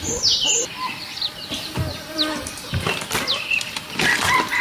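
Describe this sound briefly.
Birds chirping and trilling outdoors, faint, with a few sharp knocks and clicks.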